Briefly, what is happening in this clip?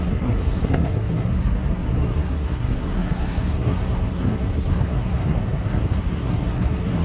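Steady wind buffeting the microphone while riding an electric bike at speed, with a few light knocks from the ride.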